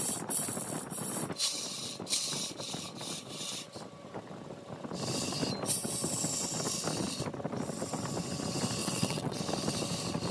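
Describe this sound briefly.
Large wood lathe running while a turning tool cuts the spinning wood, in several short stretches that change abruptly.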